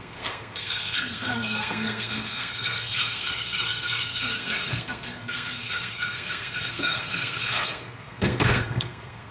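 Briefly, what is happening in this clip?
A kitchen knife being sharpened.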